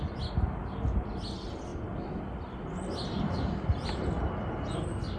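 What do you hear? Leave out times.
Small birds chirping again and again over a low, uneven rumble from a jet airliner, an Airbus A220-100, flying high overhead.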